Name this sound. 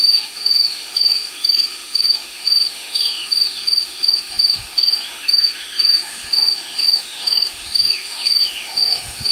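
insect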